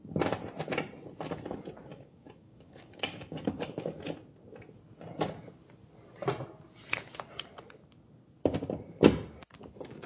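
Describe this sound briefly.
Scattered clicks and knocks of handling as a cord tensioner is held to the wall and screws are readied.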